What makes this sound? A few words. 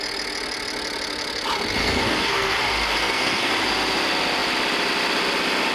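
car engine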